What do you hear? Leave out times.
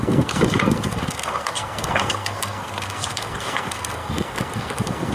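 A toddler's plastic tricycle rolling on a concrete sidewalk: its hard plastic wheels make an uneven rumble, broken by many scattered clicks and knocks.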